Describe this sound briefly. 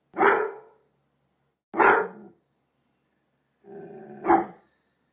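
Large Doberman Pinscher barking in sharp single barks and quick runs of two or three.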